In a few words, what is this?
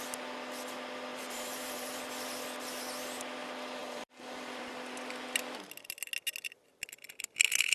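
power drill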